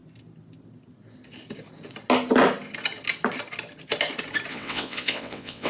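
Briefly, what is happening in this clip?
Hand tools picking and prying at the rusty pressed-steel chassis of a 1970s Tonka cement mixer toy as it is taken apart: scattered metallic clicks, clinks and short scrapes.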